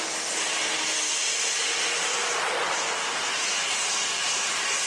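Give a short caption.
Jet engines of an Airbus A320-family airliner taxiing toward the listener: a steady whine over a strong hiss, slowly growing louder as the aircraft approaches.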